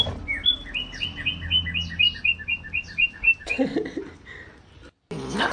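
A bird chirping: a fast, even series of short high chirps, about five a second, lasting about three seconds.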